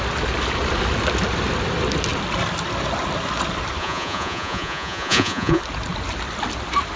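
Water washing and trickling steadily, with two sharp knocks close together about five and a half seconds in, the second louder.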